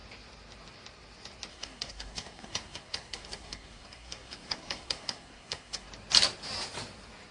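A coloured pencil hatching quick short strokes on sketchbook paper, each stroke a sharp scratchy tick, about four a second. About six seconds in comes one louder, longer scrape.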